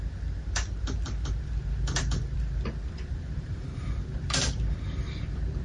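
Scattered small clicks and rustles of electrical wires and a plastic light module being handled and joined at a ceiling fan's mounting plate, with one slightly louder click about four and a half seconds in.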